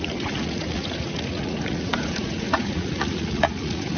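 Sliced red onions sizzling as they drop into hot oil in a kadai, a steady frying hiss with scattered sharp crackles and pops.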